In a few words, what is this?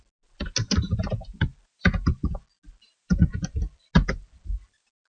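computer keyboard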